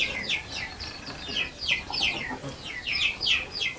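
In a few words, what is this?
cleaver chopping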